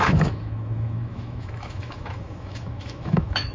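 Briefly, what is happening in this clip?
Hard plastic and metal clattering and clicking as a recoil starter cover is handled and fitted onto a chainsaw's plastic housing.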